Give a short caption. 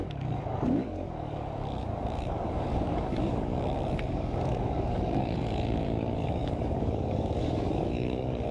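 Motorcycle engine running under a rider, its pitch repeatedly rising and falling as the throttle is opened and closed.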